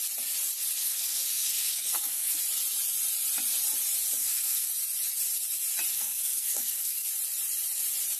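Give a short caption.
Potatoes, peanuts, moong dal and curry leaves frying in ghee in a nonstick kadhai: a steady sizzle, with a wooden spatula stirring and scraping the pan now and then.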